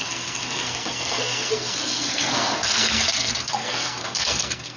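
Concrete mix tipped out of a bucket into a column footing pit. A loud rushing slide comes about three seconds in, and a shorter one about a second and a half later.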